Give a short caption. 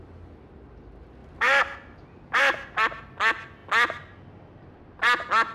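Duck quacking in quick runs of short calls, standing in for a character's spoken lines. Earlier, a breathy horse-like blow and a lower call.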